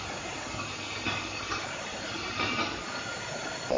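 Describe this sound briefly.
Stick (SMAW) welding arc on steel, a steady crackling hiss with brief sharper flares.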